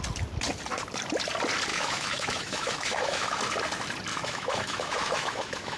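Irish setter wading and splashing through a shallow stream, a busy, irregular run of splashes from its legs in the water, the sharpest about half a second in.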